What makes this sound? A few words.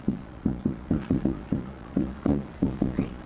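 marker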